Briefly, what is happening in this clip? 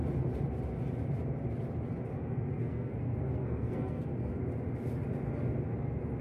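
Steady rumble of an electric express train running along the track, heard from inside the passenger car.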